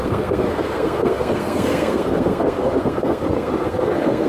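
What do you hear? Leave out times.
Wind rushing and buffeting on the microphone of a moving motorbike, with the bike's engine and road noise underneath.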